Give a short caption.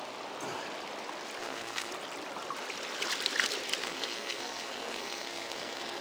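River water flowing steadily, a constant rushing noise.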